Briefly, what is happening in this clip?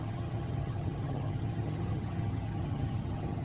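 Single-engine light aircraft's piston engine and propeller running steadily at climb power, heard loud inside the cockpit as a low, even drone.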